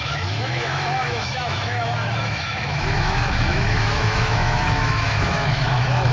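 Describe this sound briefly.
Mega truck engines revving hard again and again in a mud pit, the pitch climbing and falling in repeated surges.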